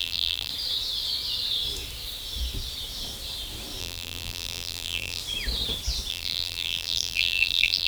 Soundscapes > Nature
birds dawn chorus Tsitsikamma South Africa
Early morning birdsong (around 5:00) at the Keurbos campsite in the Tsitsikamma wilderness in South Africa. I just put this outside my hut and left it unattended - as a result you can hear a lot of curious birds coming close to the recorder to check it out, making for some cool wing-flapping sounds. Recorded with Clippy EM272s on 19 January 2025.